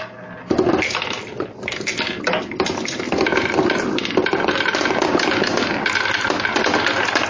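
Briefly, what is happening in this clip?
Marbles rolling and clattering down a homemade marble run of wooden troughs, cardboard and hardboard. The rattle comes in spells.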